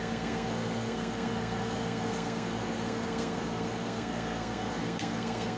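Steady mechanical hum with a constant low tone over a bed of noise, and a faint click about five seconds in.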